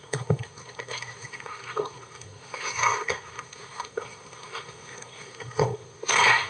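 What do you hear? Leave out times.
Plastic mailer packaging being cut and torn open and pulled off a shrink-wrapped plastic box: crinkling rustles with scattered clicks and taps.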